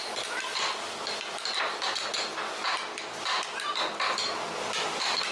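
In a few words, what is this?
mallet and chisel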